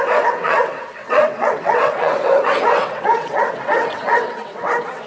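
A dog barking rapidly and without pause, about three to four barks a second.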